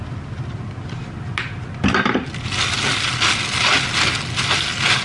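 A hand in a thin plastic disposable glove rubs seasoning into raw meat strips on a plastic cutting board: irregular crinkling of the glove and squishing of the meat. Before that, about one and a half seconds in, there is a sharp click and then a knock.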